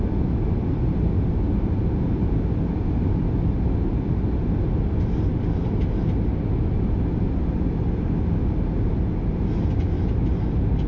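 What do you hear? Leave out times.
Steady cockpit noise of airflow and engines in a Boeing 737-800 on final approach.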